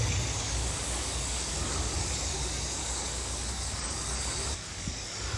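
Steady outdoor ambience: an even hiss over a low rumble, dropping slightly about four and a half seconds in.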